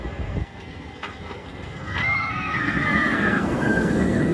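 Steel roller coaster train rumbling along the track as it passes, with riders screaming from about two seconds in.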